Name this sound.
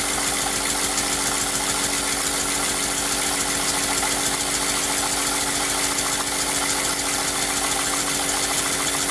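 steam engine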